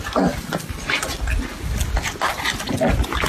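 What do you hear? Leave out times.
A pig grunting now and then while eating, over irregular crunching and munching as several animals chew chopped fruit and lettuce.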